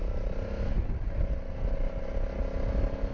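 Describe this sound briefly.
Motorcycle engine running under way, with a heavy low rumble of wind noise.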